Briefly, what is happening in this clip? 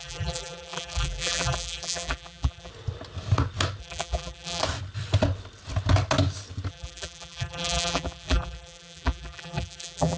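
Plastic bottom case of an Acer Aspire laptop being pried open: irregular sharp clicks and snaps as the case clips let go, mixed with knocks from handling the laptop.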